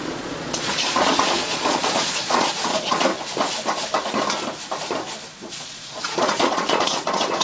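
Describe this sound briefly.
Thin-sliced beef sizzling in a hot wok over a gas burner, a steady hiss.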